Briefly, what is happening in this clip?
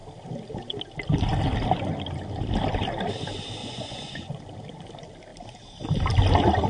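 Scuba diver breathing through a regulator, recorded underwater.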